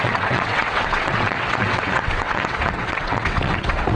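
Audience applauding, with low thuds of bombo legüero drums beaten with sticks underneath from about a second in.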